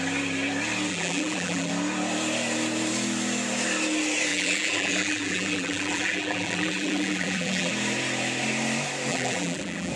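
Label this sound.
pickup truck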